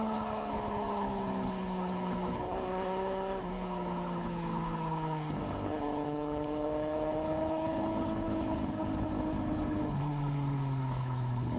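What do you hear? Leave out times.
Triumph Daytona 675's three-cylinder engine through a decatted, unbaffled Arrow exhaust, ridden hard on track. The engine note climbs and falls several times as the bike accelerates and slows through the gears, with quick drops in pitch on downshifts.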